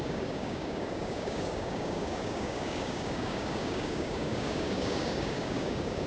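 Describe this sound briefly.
Sea waves breaking and washing on a rocky shore: a steady low rush of surf that swells gently now and then, with wind buffeting the microphone.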